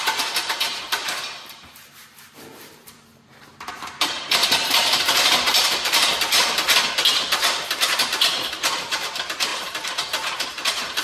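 Rapid metallic clattering as a thin sheet of metal is worked on a bench sheet-metal machine. It fades away for about two seconds near the start, then comes back loud and carries on.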